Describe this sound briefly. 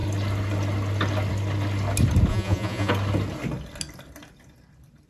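Siemens front-loading washing machine filling: water rushing in through the detergent drawer into the drum over a steady hum.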